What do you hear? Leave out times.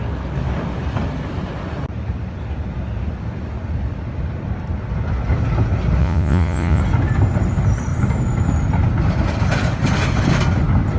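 Milan street trams running on rails over wet cobbles: first a modern articulated Sirietto tram passing.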